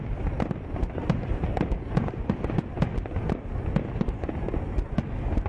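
Fireworks display: aerial shells launching and bursting in quick succession, a rapid, irregular series of sharp bangs, several a second, over a continuous low rumble.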